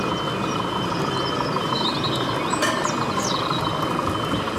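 An OO gauge model train runs along its track against a steady background of exhibition hall noise. A few short high chirps and a sharp click come about two to three seconds in.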